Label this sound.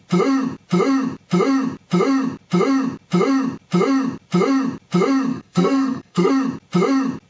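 man's voice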